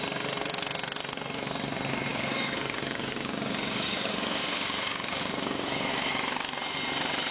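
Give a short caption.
Westland Lynx helicopter flying close by: a loud, steady rotor and turbine sound with a constant low hum.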